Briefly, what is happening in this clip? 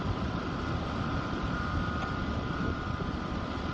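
A truck-mounted concrete boom pump's diesel engine runs steadily, with a constant whine over it, while the truck's hydraulic boom unfolds.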